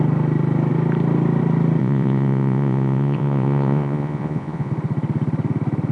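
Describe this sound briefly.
Motorcycle engine running steadily while riding, heard from the bike.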